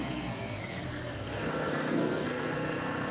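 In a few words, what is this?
tractor engine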